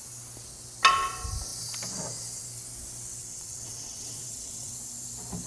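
Prairie rattlesnake rattling its tail, a steady high buzz, with one sharp knock and brief ring about half a second in.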